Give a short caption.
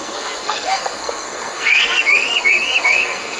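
Several wild birds calling and singing: short whistles, chirps and gliding notes, over a steady background hiss.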